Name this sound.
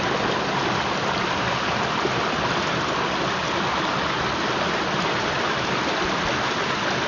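stream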